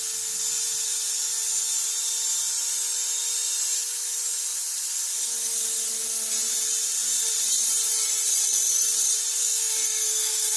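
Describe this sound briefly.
A high-speed power tool spins up and runs steadily.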